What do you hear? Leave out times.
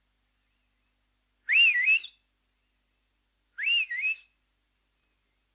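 Finger whistle.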